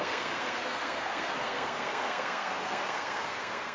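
Steady, even rushing background noise of a large railway station hall, with no distinct events.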